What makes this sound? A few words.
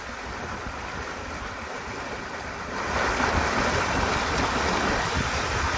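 rushing water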